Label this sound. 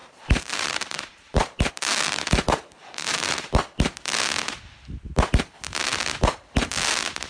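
fireworks cake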